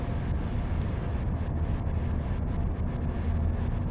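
Steady low rumble of background noise, with no distinct events.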